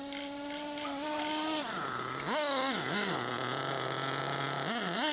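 Small nitro engine of a 1:8-scale RC monster truck: a steady note that climbs slowly, drops about one and a half seconds in, then revs up and down several times as the truck drives through snow.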